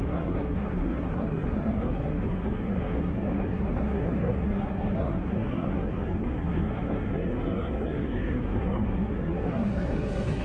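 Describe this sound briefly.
Propeller airplane's piston engine running steadily, heard from inside the small cabin.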